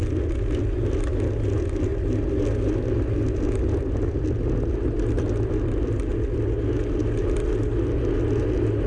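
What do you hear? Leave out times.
Steady wind noise on the microphone of a handlebar-mounted camera on a moving road bike, mixed with the rumble of the tyres on asphalt.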